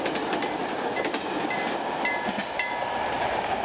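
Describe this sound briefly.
Freight train of loaded log wagons rolling past: steady rumble and clickety-clack of wheels on the rails.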